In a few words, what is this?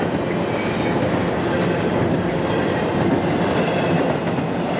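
train horn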